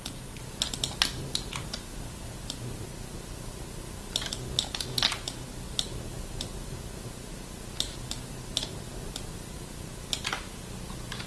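Computer keyboard keys and mouse buttons clicking at irregular intervals, some in quick little clusters, over a faint steady low hum.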